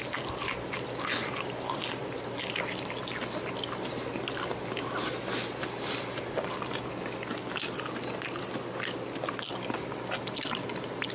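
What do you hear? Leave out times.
Close-miked chewing and biting of a taco bowl, with short crisp crackles of the hard tortilla shell scattered throughout.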